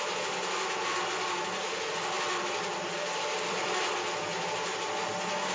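Handheld electric drill running steadily under load while boring a hole through steel plate, a constant motor whine with no let-up.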